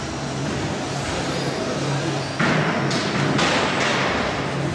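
Electric radio-controlled short-course trucks racing on an indoor track. About two and a half seconds in it gets suddenly louder, with several hissing surges of motor and tyre noise as trucks pass close by and go over the ramp, over a steady low hum.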